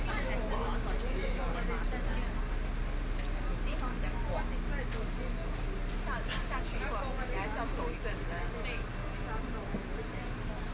Taipei, Taiwan - Tamsui Line (Taipei Metro)
from Shuanglian station to Chiang Kai-shek Memorial Hall station, Binaural recordings, Zoom H4n+ Soundman OKM II